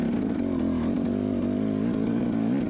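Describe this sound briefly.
Dirt bike engine running at low revs, its pitch wavering up and down as the throttle is worked over slow, technical trail.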